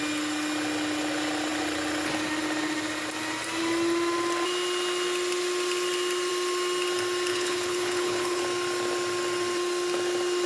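Electric hand mixer running with its twin beaters in a thick chocolate cream mixture, a steady motor hum. About three and a half seconds in it is switched to a higher speed and the hum steps up in pitch and gets louder, rising a little again a second later before holding steady.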